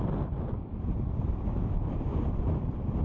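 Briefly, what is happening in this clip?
A car driving steadily along a road: a continuous rush of wind on the microphone mixed with tyre and road noise.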